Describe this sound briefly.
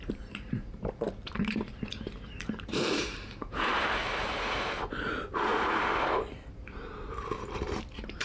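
A person drinking ground-meat soup broth straight from the bowl.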